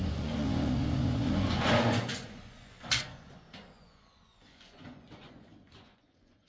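A motor vehicle engine running close by. It is loudest for the first two seconds or so, then fades away over the following seconds. A few sharp clicks and a short rattle come near the end.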